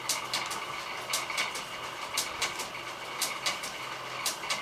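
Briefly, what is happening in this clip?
Workshop belt drive running: an electric motor driving belts and pulleys that carry power to the machines. It makes a steady mechanical hum with a few steady tones, and frequent irregular clicks run through it.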